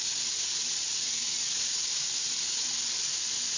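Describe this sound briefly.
Grated carrot and garlic frying in oil in a metal pan, a steady sizzle. A wooden spatula stirs them, with a few knocks and clinks on the pan.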